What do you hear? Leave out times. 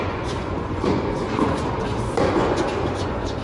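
Tennis rally on an indoor hard court.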